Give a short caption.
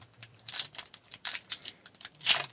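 Foil wrapper of an Upper Deck hockey card pack being crinkled in the hands and torn open across the top. It is a run of short crinkles and rips.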